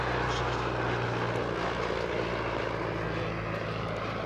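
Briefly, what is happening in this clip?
The Cirrus Hermes II four-cylinder engine and propeller of a 1928 de Havilland DH60X Moth biplane running steadily in flight.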